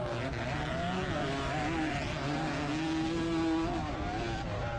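Suzuki AX115 motorcycle engine revving hard under racing throttle on a dirt track. Its pitch wavers up and down with the throttle, holds high, then drops just before four seconds in. Wind noise rushes over the onboard camera's microphone.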